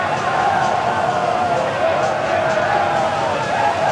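A group of footballers shouting and singing together in celebration, as one continuous wavering chant over general commotion.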